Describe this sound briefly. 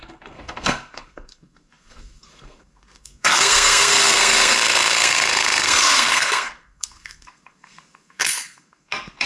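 Rothenberger Romax battery press tool with a 15 mm jaw crimping a copper press-fit coupler onto 15 mm copper pipe. Clicks and knocks of the jaw being fitted over the coupler.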